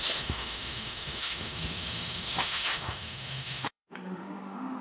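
Jet of water from a garden hose spray nozzle hissing steadily, with a few sharp snaps as a dog bites at the stream. It cuts off abruptly about four seconds in, and a small dog's low growl follows.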